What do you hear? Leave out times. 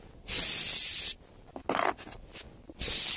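Small ceramic bearings, lubricated with graphite powder, spun one at a time between the fingers.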